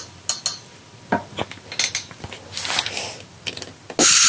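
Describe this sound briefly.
Small clicks of a T-ARTS Showa Mini Boom Box toy cassette radio's buttons being handled.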